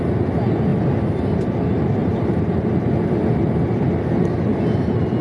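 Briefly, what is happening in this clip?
Steady cabin noise inside a British Airways Boeing 787 Dreamliner in flight: a constant low rush of airflow over the fuselage and the Rolls-Royce Trent 1000 engines, unchanging throughout.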